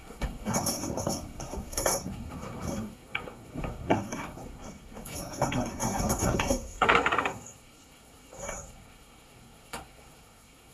Recording from inside the old water mill at Husån rapids, Trehörningsjö. The mill is of the type called skvaltkvarn with horizontal millstones. The recordings starts just before the water stream is lead to the mill wheel, and then during the water is streaming and turning the millstone. Recording was made during the soundwalk on the World Listening Day, 18th july 2010.